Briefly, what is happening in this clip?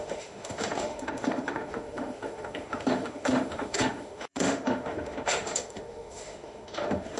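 Irregular clicks and knocks of hard plastic being handled: a screwdriver and hands working the grey plastic front cover of a WiAIR-1000 air-cushion machine to open it and reach the heat-sealing rollers.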